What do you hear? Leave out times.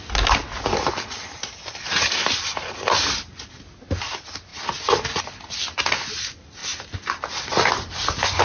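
Stickers being peeled one after another off a glossy sticker sheet and pressed onto a paper magazine page, with the sheet crinkling as it is handled. The sounds are faint short rips and crackles, coming on and off with brief pauses.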